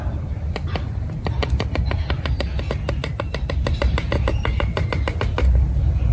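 A quick run of sharp taps, about four a second, starting about half a second in and stopping near the end, over a low background rumble.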